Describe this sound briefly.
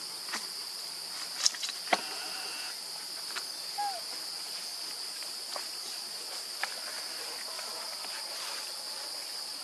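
Steady, high-pitched drone of insects, one unbroken tone, with a few sharp clicks and knocks scattered through it.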